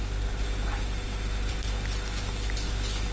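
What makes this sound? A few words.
hum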